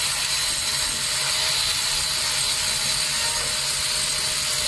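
Jackhammer chipping concrete, running continuously as a steady, rapid mechanical rattle with a lot of high hiss.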